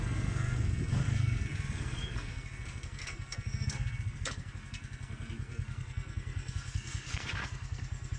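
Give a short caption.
Small motorcycle engine of a cargo tricycle running steadily under way, with a few short knocks.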